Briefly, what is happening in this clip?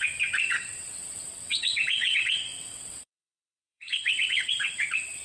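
Stripe-throated bulbul singing quick runs of short falling notes, in four separate bursts broken by brief dead-silent gaps.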